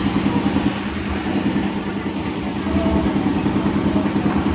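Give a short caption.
Single-cylinder diesel engine (a "dompeng") running a generator, a steady fast, even chugging.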